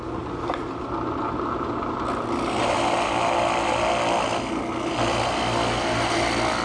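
Grizzly floor-standing drill press running with a steady motor hum, with a click about a second in; from about two and a half seconds in, the twist drill bit cuts down through a wooden board for about five seconds, a louder, rougher cutting noise, before easing off with the motor still running.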